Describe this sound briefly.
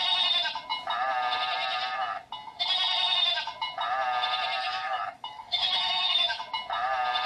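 Seiko Pyxis NR445W alarm clock playing its nature-sound alarms through its small speaker.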